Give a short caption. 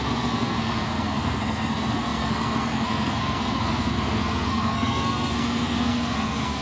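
Caterpillar 140H motor grader's diesel engine running steadily under load while it pushes and spreads dirt with its blade. A steady whine sits above the engine note.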